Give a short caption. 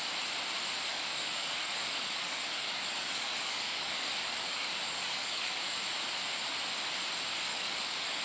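A small river waterfall pouring steadily, a constant even rush of falling water.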